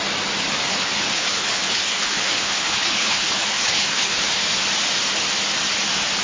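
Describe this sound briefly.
Waterfall pouring into a pool, a steady rushing hiss.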